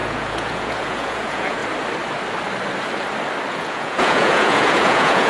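Flowing river water, a steady rushing hiss that jumps abruptly louder about four seconds in.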